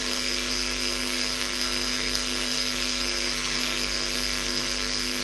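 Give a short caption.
Steady electrical hum and buzz made of several fixed tones, unchanging throughout, with no game or crowd sound.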